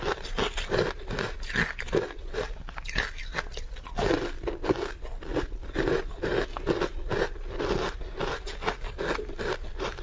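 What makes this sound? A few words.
ice chewing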